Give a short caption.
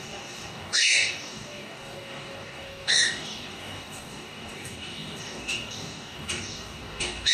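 Cockatiel screeching: three short, harsh, loud calls.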